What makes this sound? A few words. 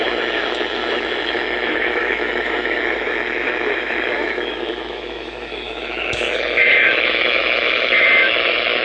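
weather radio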